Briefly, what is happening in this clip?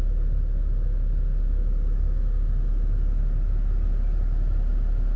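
Loud, steady low rumble on a car ferry's open upper deck, with wind buffeting the microphone.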